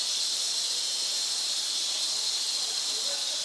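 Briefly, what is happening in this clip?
Steady, high-pitched buzzing drone of an insect chorus.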